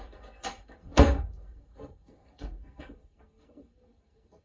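A run of knocks and bumps in a small room, the loudest about a second in, with lighter knocks trailing off over the next few seconds.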